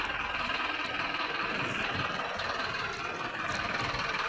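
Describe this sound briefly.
Garbage truck engine running steadily.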